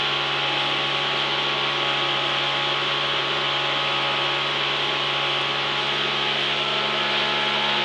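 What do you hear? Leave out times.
Homemade turbojet engine built from an HT18 turbocharger running at a steady speed: a loud, even rushing roar with steady humming tones underneath and no rise or fall in pitch.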